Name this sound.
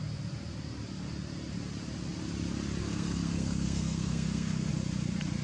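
vehicle engine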